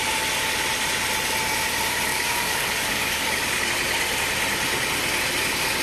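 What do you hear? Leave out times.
Band sawmill running between cuts, its motor and band blade turning freely without cutting wood.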